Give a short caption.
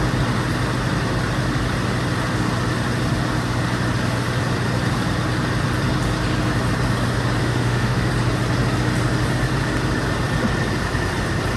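Steady machine hum, like an idling engine or generator: a low drone with a faint high whine over it, unchanging in level.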